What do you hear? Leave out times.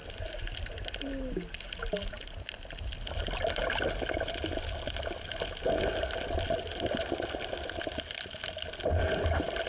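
Water sloshing and rushing around a submerged camera, muffled as heard underwater.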